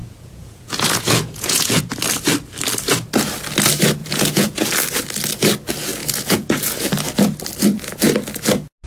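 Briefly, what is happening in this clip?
Slime being squeezed and pressed by hand, giving runs of sharp, sticky crackles and pops. These come in spells, with quieter stretches between them.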